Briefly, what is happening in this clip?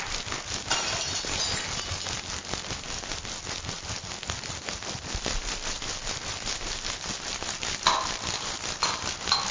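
Experimental noise composition.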